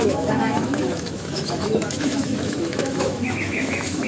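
Traditional market ambience: many people talking over one another in a steady crowd murmur, with bird calls among it and a quick run of high chirps near the end.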